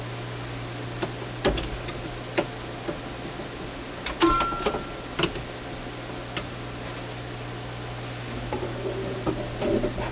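Scattered sharp clicks and knocks from a General Electric C-411 record player's controls and tone arm being handled. The loudest is a click about four seconds in, followed by a brief ringing tone. A steady low hum runs underneath.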